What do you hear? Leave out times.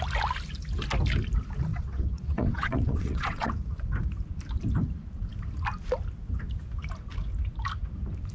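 Hand line being hauled in over the side of a wooden fishing boat: scattered small clicks, knocks and rustles of line and hands against the hull over a low steady rumble.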